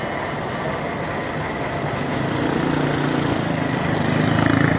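A vehicle engine running close by over steady street noise, growing louder from about halfway through.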